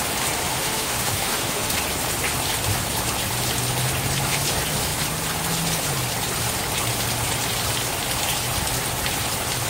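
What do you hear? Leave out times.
Heavy rain falling steadily, with many small ticks of drops striking close to the microphone.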